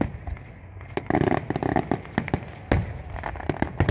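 Aerial fireworks shells bursting overhead in a rapid, uneven series of sharp bangs and pops, with an especially loud bang about three seconds in.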